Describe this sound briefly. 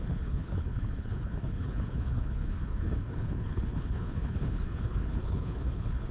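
Single-cylinder adventure motorcycle running under way, with wind rushing over the microphone.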